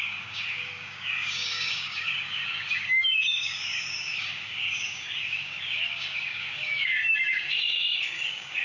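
Wild songbirds chirping and singing in woodland: scattered short calls and quick rising and falling notes throughout, over a faint steady outdoor hum.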